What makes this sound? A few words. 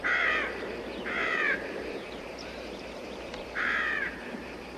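crow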